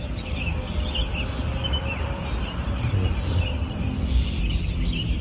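Birds chirping, many short high calls scattered throughout, over a steady low rumble.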